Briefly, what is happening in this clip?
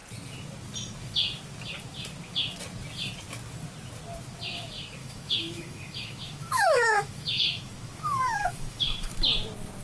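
Birds chirping over and over in short high calls.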